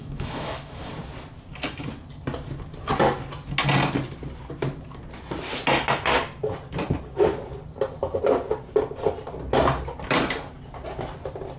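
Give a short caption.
Irregular clicks, taps and rustles of a hockey card tin being unwrapped and opened, its lid and inner cardboard box handled and set down.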